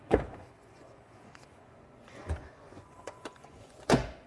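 Third-row seat of a 2021 Kia Sedona minivan being folded down by hand: a sharp clunk as the seat drops, a softer knock and a few light latch clicks, then a second loud thud about four seconds in.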